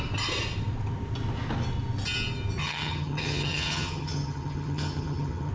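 Steady low hum with scattered short clinks and knocks of metal kitchenware: stainless pans, bowls and utensils being handled on a counter.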